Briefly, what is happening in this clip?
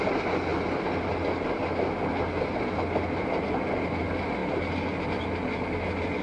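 Passenger train rolling steadily across a steel truss bridge: wheels on rail with a steady low drone underneath.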